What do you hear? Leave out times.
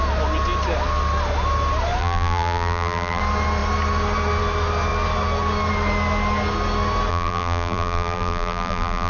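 Emergency-vehicle siren sounding continuously.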